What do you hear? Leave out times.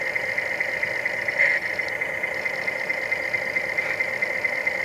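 Radio-controlled Scania model tractor-trailer running: a steady, even-pitched mechanical hum with a fine rapid pulse, like an idling engine. A few short clicks break in at intervals.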